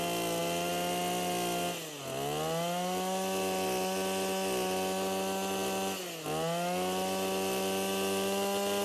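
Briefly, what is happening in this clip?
Small two-stroke brush cutter engine, warm and running without choke, revved up to full throttle and held at a steady high pitch.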